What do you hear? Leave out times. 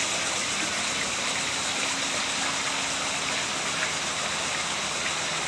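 Two-tier hand-carved stone fountain running: a water jet from the top spout splashes down over the scalloped basins into the pond, a steady even splashing.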